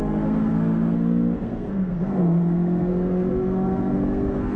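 Renault Clio 182's 2.0-litre four-cylinder engine with a cone filter intake, heard from inside the caged cabin pulling hard at full throttle. About one and a half seconds in, a quick upshift briefly drops the sound and the revs. The engine then pulls again, its pitch rising steadily as the car gathers speed.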